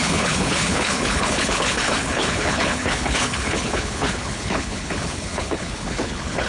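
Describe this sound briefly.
Southern Pacific 4449, a 1941 GS-4 4-8-4 steam locomotive, approaching and passing close by: a hiss of steam that grows steadily louder.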